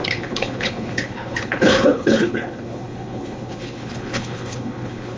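Carom billiard balls clicking against each other and the cushions, a quick irregular run of sharp knocks, followed by two short coughs a little later.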